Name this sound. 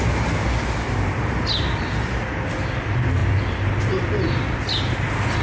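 bird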